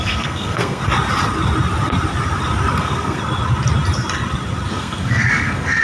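A crow cawing twice, close together near the end. Two sharp clicks come in the first couple of seconds, over a faint steady tone and low background rumble.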